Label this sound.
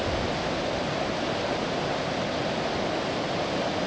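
river rapids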